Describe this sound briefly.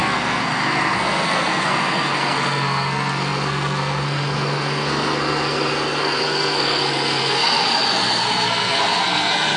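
Truck engine running.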